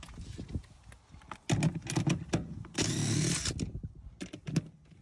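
A cordless drill/driver runs for under a second, backing out a 14 mm seat-mounting bolt. Before it come several sharp clicks and knocks as the tool is fitted to the bolt.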